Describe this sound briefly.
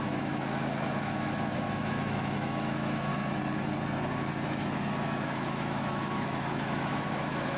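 The 14 hp Vanguard V-twin engine of an older Garden Way Troy-Bilt riding mower running steadily while its deck cuts grass.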